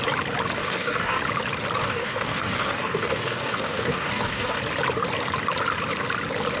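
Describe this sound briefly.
Shallow rocky stream babbling and trickling over stones, a steady even sound.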